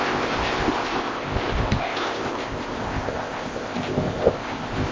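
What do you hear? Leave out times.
Whitewater rapids rushing around a canoe, a steady dense roar of moving water, with wind buffeting the microphone.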